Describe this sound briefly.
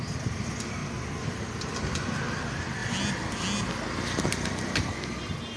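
Steady low background rumble.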